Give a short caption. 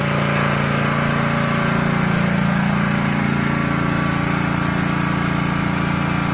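Small gasoline engine of a pressure washer running steadily at high speed, its pitch dipping and recovering briefly a couple of times.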